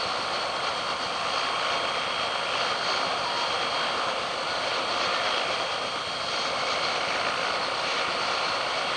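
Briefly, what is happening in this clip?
A helicopter's turbine engine running steadily: a constant rush with a faint whine, holding level with no rise or fall.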